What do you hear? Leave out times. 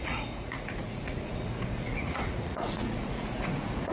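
Glossy vinyl wrap film crinkling and crackling in irregular sharp clicks as it is stretched taut and pressed down with a plastic squeegee. A steady low hum runs underneath.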